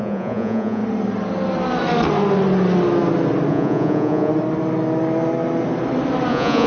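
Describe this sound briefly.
Formula Renault 2.0 single-seaters' four-cylinder engines running at reduced pace behind the safety car. Several engine notes rise and fall as the cars shift gears and go past.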